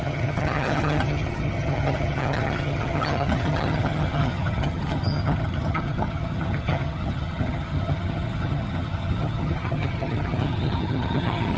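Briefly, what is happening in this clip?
Hydraulic excavator's diesel engine running steadily under digging load, with occasional sharp knocks and cracks as the bucket tears into a bamboo clump's roots and soil.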